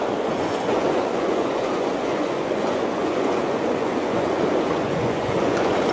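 Sea surf washing against a rocky shore: a steady rush of waves and foaming water.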